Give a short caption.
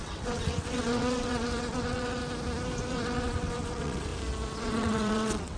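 Honeybees buzzing as they forage on blueberry flowers.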